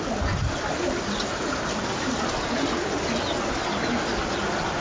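Water running in a steady trickle.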